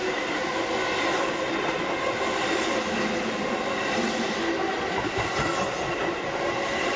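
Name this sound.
level crossing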